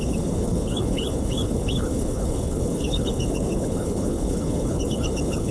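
Bald eagle calling: several bursts of quick, thin, high piping notes, over a steady low background noise.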